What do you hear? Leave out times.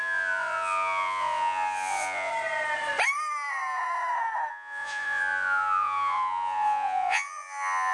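Emergency vehicle sirens wailing, rising and falling over and over, with a small pug-chihuahua mix dog howling along in three bursts.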